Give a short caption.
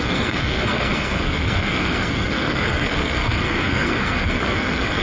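Kayak paddle strokes dipping into moving water, with water sloshing against the hull and wind rumbling on the deck-mounted microphone; a few faint knocks stand out.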